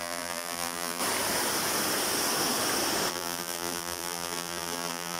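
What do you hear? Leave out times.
Small forest waterfall splashing down a mossy rock face into a stream pool: a steady rushing of water.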